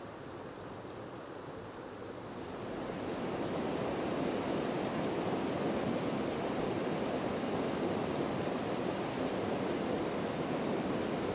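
Steady rushing of river water pouring over a small waterfall of rock ledges, growing louder about two and a half seconds in.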